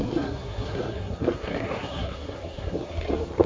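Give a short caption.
Harbour ambience of fishing boats.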